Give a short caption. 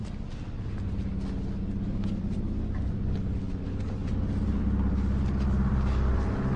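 Low, droning suspense score from a film soundtrack, with sustained deep tones over a rumbling bed, slowly swelling louder.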